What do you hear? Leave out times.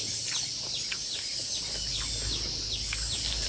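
Birds chirping.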